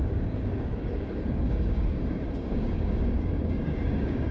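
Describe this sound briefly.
Freight train of mixed boxcars, tank cars and covered hoppers rolling steadily past, a continuous rumble and rattle of wheels on rail.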